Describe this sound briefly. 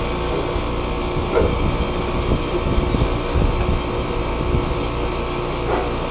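Trane 17 SEER two-stage outdoor air-conditioning unit running steadily: an even hum from the compressor and condenser fan, with an uneven low rumble underneath.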